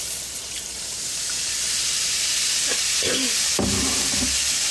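Cold milk poured into a hot skillet of frying oil and browned flour, the base of a country gravy, sizzling in a steady hiss that builds over the first couple of seconds. A single sharp knock comes about four seconds in.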